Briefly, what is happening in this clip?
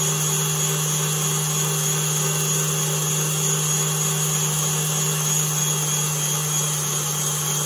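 Stand mixer motor humming faintly as its wire whisk beats coffee cream in a steel bowl.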